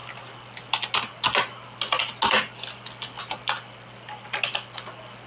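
Computer keyboard keys clicking as a phrase is typed slowly, the keystrokes irregular and coming in short clusters with pauses between them, the loudest about two seconds in.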